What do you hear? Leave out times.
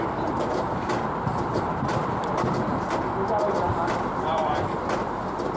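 A horse cantering on grass, its hoofbeats sounding as light repeated thuds, over a steady murmur of distant voices from spectators.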